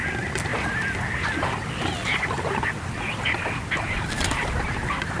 Hog Island - Hog Island Cormorants and other Ambience
This was recorded shortly before dusk (I don't recall the exact time of day) on the north shore of Hog Island. Countless numbers of cormorants (along with seagulls and some other small ocean birds) were perched in the leafless trees on the island. I'm recording from below the islands rock, on the sandy shore, mic facing up at the birds. There was a massive amount of bird droppings and you could hear/see some of them splatting against the rock (though i'm not sure I could pick them out in this recording). This was recorded on my Zoom H4n. Note: This is the first field recording I've edited and shared, so I hope it is up to snuff.
California, United States of America, 1 June 2019, 17:00